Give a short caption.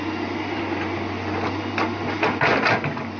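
Diesel engines of an excavator and a tractor running steadily while digging and loading soil.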